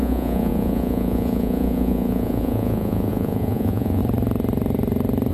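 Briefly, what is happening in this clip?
Quad bike (ATV) engines running at low trail speed, the nearest one loud, its pitch rising and falling with the throttle.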